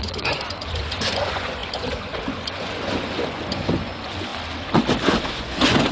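Water splashing and sloshing at the side of a boat as a large wels catfish thrashes while being gripped by the mouth and hauled aboard, with a few sharp knocks near the end.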